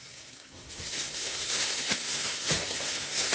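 Plastic carrier bag rustling and crinkling as rubbish is stuffed into it and it is handled, starting about half a second in.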